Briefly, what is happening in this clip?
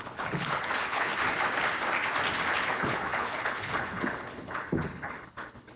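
A couple of sharp clicks.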